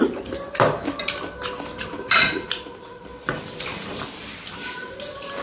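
Two people eating rice with their hands from glass dishes: soft mixing and scraping of food with a few sharp clinks against the plates, the loudest about two seconds in. A faint steady hum runs underneath.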